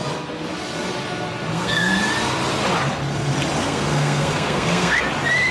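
Car engine revving hard with tyres squealing as it pulls away fast: a short squeal about one and a half seconds in and a longer, rising squeal near the end.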